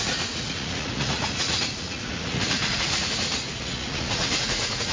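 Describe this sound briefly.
Empty articulated intermodal freight cars rolling past, their steel wheels clacking rhythmically over the diamond where the line crosses another railroad, over a steady low rolling noise.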